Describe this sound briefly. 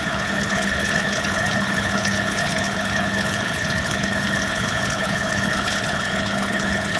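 Steady, water-like rushing noise with a steady low hum running under it.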